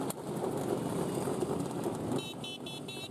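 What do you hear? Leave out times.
A procession of vintage Jawa two-stroke motorcycles, some with sidecars, riding past one after another, their engines running together in a dense, continuous drone. Now and then a bike's engine rises and falls in pitch as it is revved.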